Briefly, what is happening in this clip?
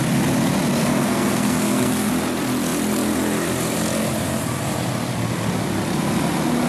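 A pack of quarter midget race cars with single-cylinder Briggs & Stratton Animal engines running together at racing speed. They make a steady, loud drone whose pitch rises and falls as the cars circle the track.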